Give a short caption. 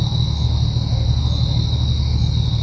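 Steady low hum with a faint, thin high-pitched tone above it: the recording's background noise, with no distinct events.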